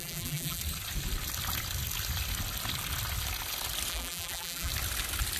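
A steady jet of water from a garden hose buried in a dirt mound, arcing out and splashing onto the ground, over an uneven low rumble.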